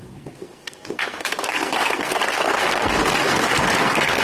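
Audience applauding: clapping starts about a second in, swells quickly and holds steady.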